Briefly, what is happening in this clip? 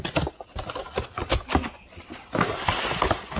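Handling noise close to the microphone: a run of small clicks and taps.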